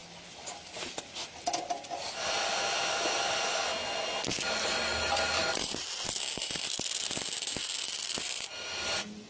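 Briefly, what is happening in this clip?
Metalworking at a bench vise: sharp clinks and knocks of small steel parts, between stretches of a steady machine whine.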